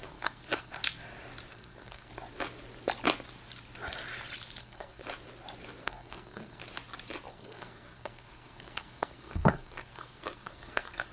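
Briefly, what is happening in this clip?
A person biting and chewing crispy fried KFC chicken wings: irregular crunches of the breaded skin among softer chewing.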